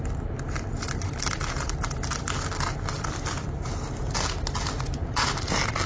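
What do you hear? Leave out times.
Clear cellophane bag crinkling and tearing as it is handled and cut open with scissors.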